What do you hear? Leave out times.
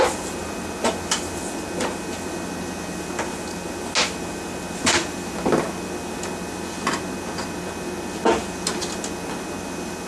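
Scattered sharp clicks and light knocks, a dozen or so at irregular intervals, from objects being handled while a power cord is reached for and readied.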